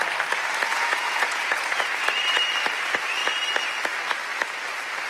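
Studio audience applauding: many hands clapping in a steady, dense patter.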